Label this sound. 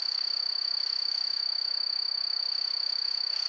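insect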